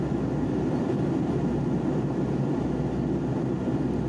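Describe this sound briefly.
Steady cabin noise of an Airbus A321 airliner in flight: a continuous roar of jet engines and airflow.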